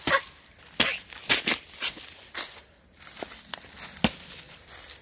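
Footsteps crunching through dry pine needles and fallen twigs on a woodland floor, with irregular sharp snaps of sticks breaking underfoot, about one every half second; the loudest snaps come near the end.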